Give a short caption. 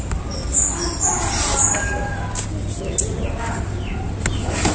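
A power cord's plug handled and pushed into a printer's rear power inlet: a few short plastic clicks and knocks.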